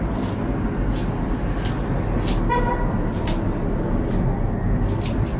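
Kitchen scissors snipping green chives, a string of short sharp snips, over a low steady hum. A brief high-pitched toot sounds once about two and a half seconds in.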